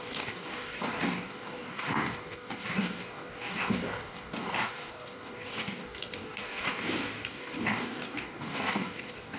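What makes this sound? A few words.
hand mixing meat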